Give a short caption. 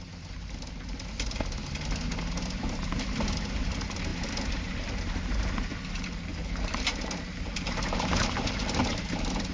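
Jeep Wrangler engine running at low speed as it crawls along a rough dirt track, its pitch wandering slightly, with frequent knocks and rattles from the bumpy ground.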